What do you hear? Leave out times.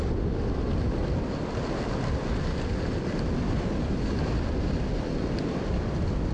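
Wind buffeting the microphone: a loud, steady, rumbling rush with no breaks.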